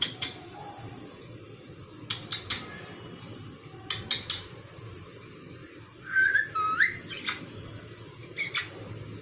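Indian ringneck parrot (rose-ringed parakeet) giving short, harsh squawks in quick pairs and triplets every second or two, with a longer whistled call about six seconds in.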